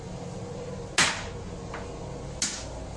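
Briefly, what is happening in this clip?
Toilet in an M8 commuter railcar restroom, with the train's steady low rumble underneath.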